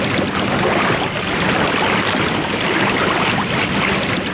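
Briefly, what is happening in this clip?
Sea water sloshing and splashing around a swimming dog, heard at the waterline.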